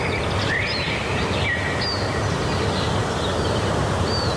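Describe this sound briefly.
Steady rush of a waterfall with many small songbirds chirping and singing over it, including a few longer whistled notes.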